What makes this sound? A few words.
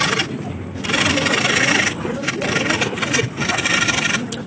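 knife scraping bamboo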